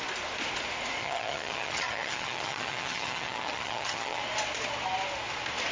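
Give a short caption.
Fireground ambience: fire apparatus engines running with a steady low hum, short high gliding tones above it, and voices in the background.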